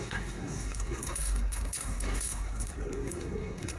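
Steel timing chain of a BMW N57 diesel engine clinking as it is handled and laid over its sprockets: scattered light metallic clicks and jingles, clustered around the middle.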